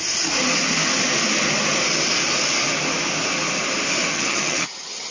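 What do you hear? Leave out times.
Cabinet parts-washing machine running, washing cylinder heads with a steady rushing hiss of its pump and spray jets.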